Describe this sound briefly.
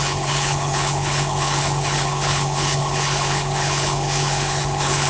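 Airbrush spraying white paint in short strokes: a hiss of air that stops and restarts many times.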